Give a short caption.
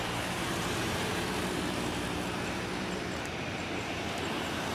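Lockheed C-130 Hercules's four turboprop engines and propellers droning as the aircraft comes in low to land; a loud steady propeller hum whose pitch shifts as it passes.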